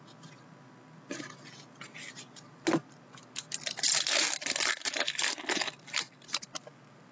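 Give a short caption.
Trading cards being handled and flipped through by hand: dry clicks and snaps of card edges.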